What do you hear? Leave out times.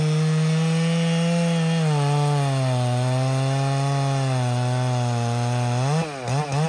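Large Husqvarna two-stroke chainsaw cutting into trembesi wood.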